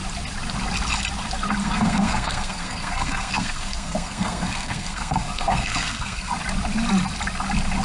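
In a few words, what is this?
kayak paddling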